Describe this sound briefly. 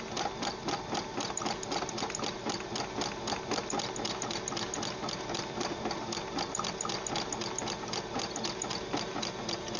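Computerised electric sewing machine running steadily, its needle stitching through needlepoint canvas for thread painting: a fast, even ticking of stitches.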